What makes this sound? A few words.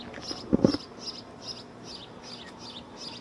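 bird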